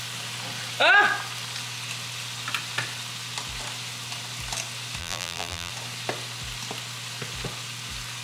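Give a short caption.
Two steaks sizzling steadily in a griddle pan on a gas burner.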